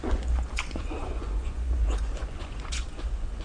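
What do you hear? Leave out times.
A person eating close to the microphone: chewing and crunching food, with many short sharp clicks of bites and mouth sounds.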